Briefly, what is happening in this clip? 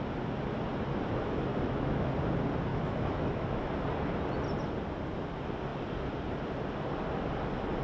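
Steady rushing roar of the Fissure 8 lava eruption, much like surf, mixed with wind on the microphone.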